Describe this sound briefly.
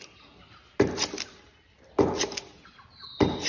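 A cleaver knocking into thin bamboo strips as they are split by hand.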